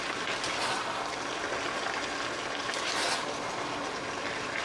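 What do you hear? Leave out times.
Vegetable stir-fry sizzling in a non-stick frying pan in a bubbling cornstarch-thickened sauce, a steady frying hiss.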